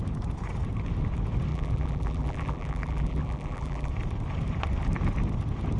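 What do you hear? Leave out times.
Wind buffeting a helmet-mounted camera's microphone while a mountain bike rolls over a rocky dirt trail, with scattered clicks and rattles from the tyres and bike over stones.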